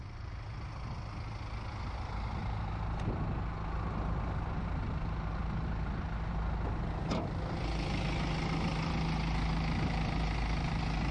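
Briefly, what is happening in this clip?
BMW X3 F25 2.0d four-cylinder turbodiesel idling steadily.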